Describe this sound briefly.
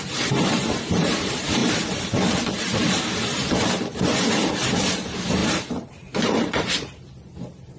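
Red cups being shuffled quickly over a cardboard box: a few separate knocks.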